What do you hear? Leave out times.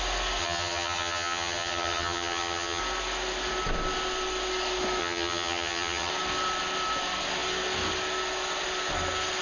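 Roomba robot vacuum running steadily, its motor noise carrying a few steady whining tones.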